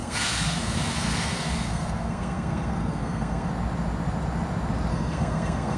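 Approaching diesel freight locomotives, a GE Dash 9-44CW leading two GE ES44AC units, their engines running with a steady low rumble.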